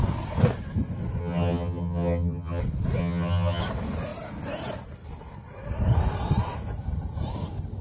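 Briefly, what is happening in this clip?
Brushless electric motor of a King Motor X2 1/5-scale RC short-course truck running on 8S batteries. Its whine glides up and down again and again as the throttle is worked, with bouts of hiss as the truck runs over grass and path.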